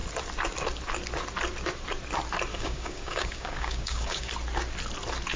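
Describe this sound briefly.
Close-miked chewing and biting of braised whole pork trotter (jokbal), a dense run of rapid mouth clicks.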